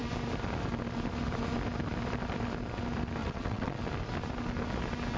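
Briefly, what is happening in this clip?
Quadcopter drone's motors and propellers running with a steady buzzing hum, heard from the camera on board.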